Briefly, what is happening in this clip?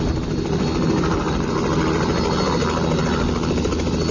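Robinson R66 turbine helicopter running loudly with its rotor turning: a steady turbine and rotor noise.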